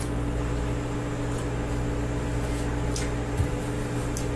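A steady mechanical hum, with a few faint light ticks.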